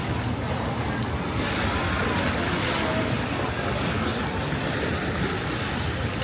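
Steady lakeside wind-and-water noise: waves washing along the lake shore, with a low rumble of wind on the microphone.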